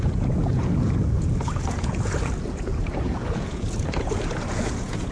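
Kayak being paddled across the sea: short water splashes and drips from the paddle strokes over a steady low rumble of wind on the microphone.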